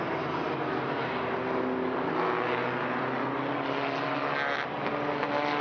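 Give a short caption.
Small hatchback touring race cars' engines held at high revs, loud and slowly climbing in pitch.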